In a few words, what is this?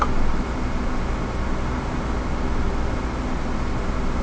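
computer mouse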